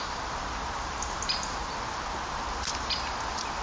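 A golf club striking the ball on a chip shot: a single sharp click nearly three seconds in.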